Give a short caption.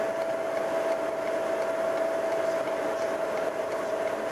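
Compact road sweepers working, with steady engine noise and a constant whine held at one pitch.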